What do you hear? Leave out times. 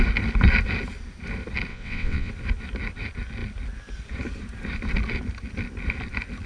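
Wind buffeting a helmet-mounted camera microphone in uneven gusts, over a snowmobile engine running.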